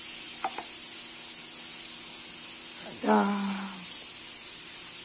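Steady hiss of oil sizzling as a batch of floured chicken wings fries. A short voiced hum or 'uh' comes about halfway through, and there is a light click near the start.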